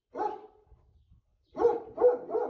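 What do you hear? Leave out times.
A nursing Kangal shepherd dog barking in short runs of one to three barks, about a dozen in all.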